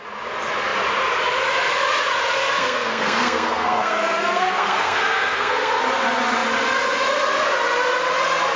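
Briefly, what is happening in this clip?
2013 Formula 1 cars' 2.4-litre naturally aspirated V8 engines at high revs, several heard at once around the circuit, their pitches rising and falling as they accelerate and lift.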